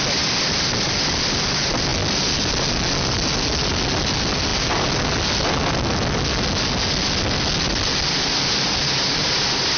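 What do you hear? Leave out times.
Outboard-powered boats running fast across open water: a steady engine drone under the rush of water along the hull and wind noise on the microphone.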